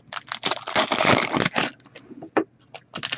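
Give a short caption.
Packaging of a box of 2015-16 SP Authentic hockey cards being torn open and crumpled by hand: repeated, irregular bursts of ripping and crinkling wrapper.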